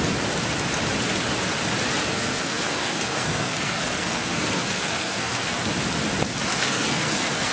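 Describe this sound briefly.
Steady heavy rain falling during a thunderstorm, with a low rumble of thunder at times.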